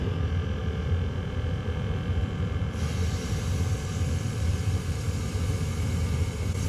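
Chinese diesel heater running on waste oil with a steady low combustion rumble. A faint hiss joins in about two and a half seconds in, and near the end a short blast of compressed air.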